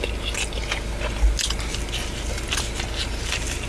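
A person biting into and chewing a brisket sandwich on a soft bun, close to the microphone: scattered small wet mouth clicks, with a soft thump about one and a half seconds in.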